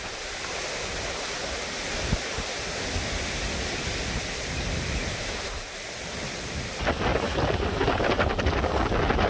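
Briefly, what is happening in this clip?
Hurricane Delta's winds and rain blowing hard, with gusts buffeting the microphone.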